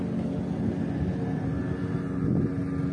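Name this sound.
surf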